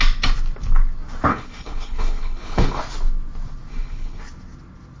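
Trading cards being handled and set into a plastic bin: a few sharp taps and clicks with sliding, rubbing card noise in the first three seconds.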